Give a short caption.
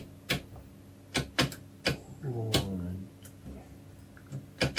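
Sharp, irregular clicks as the round knob on the front panel of a Pye/Astor T25X television is turned, over a faint steady hum from the powered-up set.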